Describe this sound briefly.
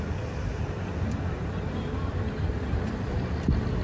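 Steady low vehicle rumble.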